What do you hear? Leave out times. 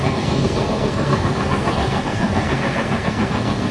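A train made up of the 1910 SLM steam rotary snowplow Xrot d 9213 and the Bernina Crocodile electric locomotive rolling past and moving away, its rumbling noise fading steadily.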